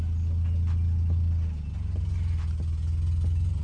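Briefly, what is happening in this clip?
Volkswagen Saveiro G4 pickup's engine running low and steady at idle while the car is eased forward at a crawl.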